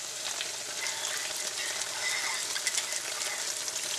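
Chicken pieces frying in hot oil and masala in a wok: a steady sizzling hiss with scattered small crackles. The masala has cooked down and released its oil.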